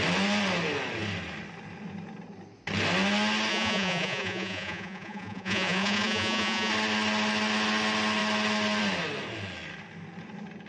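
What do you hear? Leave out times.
Prestige Deluxe mixer grinder run in pulses with its pulse button, whipping egg whites with lemon juice into a frothy liquid. Four bursts: the first two short.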